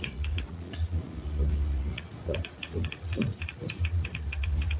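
Remote control buttons clicking faintly, pressed in quick repeated runs of several presses a second to scroll down a decoder's channel list, with a short pause about a second in.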